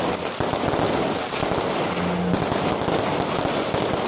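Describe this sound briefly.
Fireworks going off without a break: dense crackling with frequent sharp bangs.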